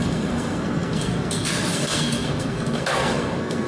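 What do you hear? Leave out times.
TTC Flexity streetcar at a platform, its steady electrical hum running under a few sharp clicks and knocks.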